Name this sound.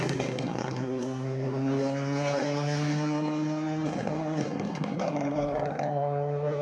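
rally car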